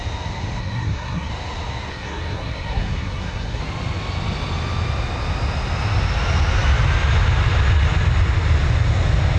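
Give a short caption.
Jet engines of an Airbus A320 spooling up to takeoff thrust.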